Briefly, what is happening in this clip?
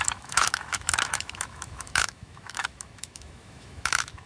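Glass marbles clacking against each other as they are moved by hand into a plastic toy truck's trailer: several short clusters of sharp clicks.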